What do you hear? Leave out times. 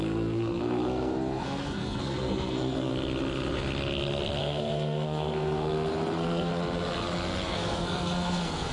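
Pit bike's single-cylinder four-stroke engine at racing speed, heard on board: its pitch climbs again and again under acceleration out of the corners and drops back between them. Other pit bikes run close by.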